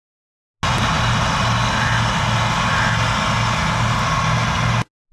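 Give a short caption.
Combine harvester running steadily as it harvests wheat: a continuous low engine drone.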